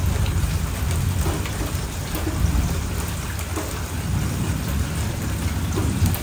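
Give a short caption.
Steady rain falling.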